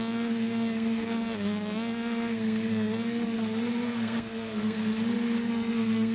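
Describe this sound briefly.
Quadcopter's electric motors and propellers running steadily, heard from a camera mounted on the craft. Their pitch dips and recovers several times as the throttle changes.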